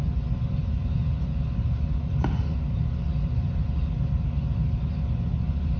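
Steady low background rumble, with one faint click about two and a half seconds in.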